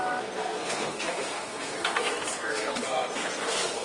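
Busy bowling-alley room sound: indistinct chatter of many voices echoing in a large hall, with several sharp knocks scattered through it.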